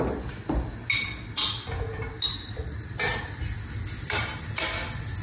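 Strips of guanciale going into a hot, dry stainless-steel frying pan and being pushed about with a fork: about six sharp clicks of the metal fork against the pan, with a faint sizzle starting about halfway through as the meat begins to cook.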